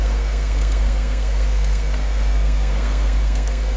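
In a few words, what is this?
computer mouse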